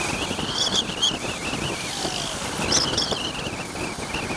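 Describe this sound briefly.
Motorcycles and a car running along a road in a slow convoy: a dense steady engine and road noise.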